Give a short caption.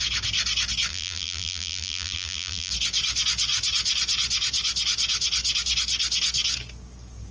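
Sanding sponge rubbed quickly back and forth over the painted plastic body shell of a model car, smoothing the paint. The rubbing comes in three spells of fast strokes, with short pauses between them.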